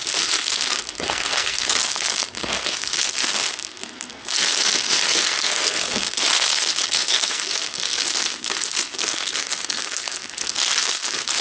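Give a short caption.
Clear plastic bags crinkling and rustling as hands handle and pull them open.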